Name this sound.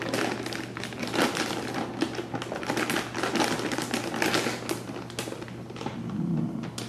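plastic bag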